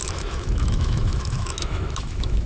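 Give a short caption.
Fishing reel being cranked while a hooked carp is played in: the reel's gears whir and click, with several short hissing bursts along the way. A steady low rumble runs underneath.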